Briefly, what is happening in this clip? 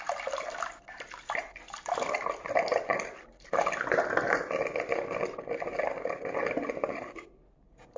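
Water heated in the stove's coiled stainless boiler tubing percolating up and spurting from the return pipe into a stainless steel pot of water, splashing.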